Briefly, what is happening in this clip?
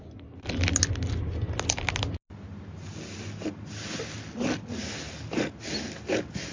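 Hands working slime and clay in a run of short clips. First a dried, cracked crust is broken off soft clay with small crunches.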